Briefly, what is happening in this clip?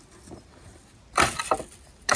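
Dry branches and dead reeds crackling and clattering in a few short bursts as sticks are dragged and stacked onto a pile.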